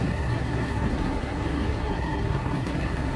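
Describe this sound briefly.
John Deere X738 garden tractor engine running steadily while the hydraulic dump cylinder tips the front shovel forward.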